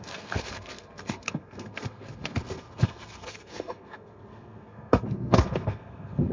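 A run of irregular sharp clicks and knocks, with two louder knocks about four and a half seconds in.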